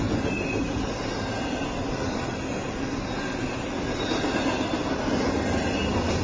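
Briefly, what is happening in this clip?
Double-stack intermodal freight cars rolling past close by: a continuous rumble and rattle of steel wheels on rail, with short high squeals from the wheels now and then.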